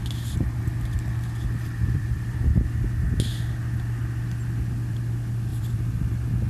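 Case IH 2188 combine harvesting: a steady low engine drone with a faint, even whine above it.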